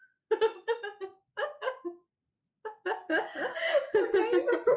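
Two women laughing: short separate bursts of laughter, then longer unbroken laughter from about three seconds in.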